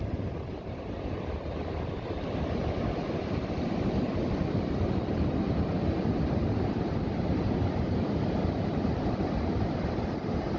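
Ocean surf breaking on a sand beach, with wind buffeting the microphone: a loud, steady, dense rumble with no distinct events.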